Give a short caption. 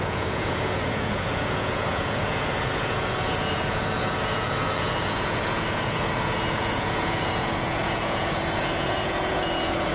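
Claas Jaguar 990 forage harvester chopping maize, its engine and chopping gear running at a steady heavy load, with tractors working alongside.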